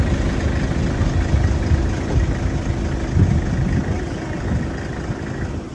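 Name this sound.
car engine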